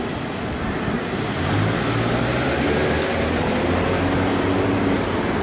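Container freight train rolling away along the track: a steady rumble of wagon wheels on the rails, a little louder from about two seconds in.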